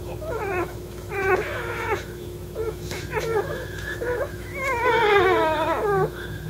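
One-week-old Shetland sheepdog puppies whining: a faint string of short, high cries, with one longer wavering cry that falls in pitch about five seconds in.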